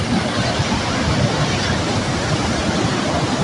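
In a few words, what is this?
ocean waves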